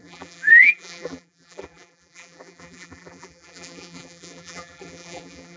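A single short whistle, rising in pitch, about half a second in: a person whistling to the dogs. Soft crunching of steps in the snow runs around it.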